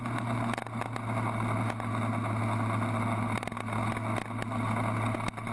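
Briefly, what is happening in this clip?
Suzuki Hayabusa inline-four sport bike engine running at a steady moderate speed.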